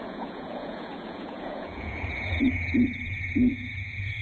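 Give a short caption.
Soft outdoor wildlife ambience, an even hiss.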